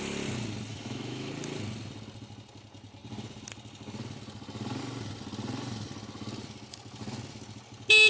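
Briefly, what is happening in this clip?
A 1993 Honda Astrea Grand's small four-stroke single-cylinder engine running and being revved up and down.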